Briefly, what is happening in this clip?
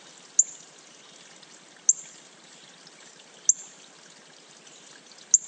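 Water trickling into a shallow bird pond.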